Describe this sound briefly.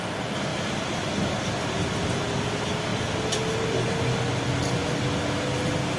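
Cabin noise inside a BKM 32100D trolleybus on the move: steady road and tyre noise with a low hum.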